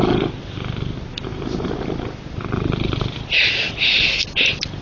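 A cat purring in slow, even cycles, low and soft, followed about three seconds in by a few louder rustling bursts and sharp clicks.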